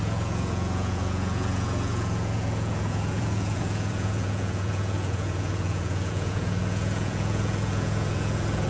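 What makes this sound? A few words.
vehicle engine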